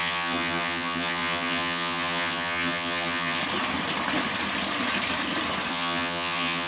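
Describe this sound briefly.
Water running steadily into a tub, an even, unbroken rush.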